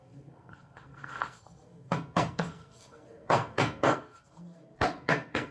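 Sharp knocks in three quick groups of three, each knock about a quarter second after the last and ringing out briefly.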